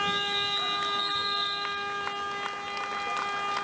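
Gym scoreboard buzzer sounding one long, steady blast of about four seconds, signalling the end of the game.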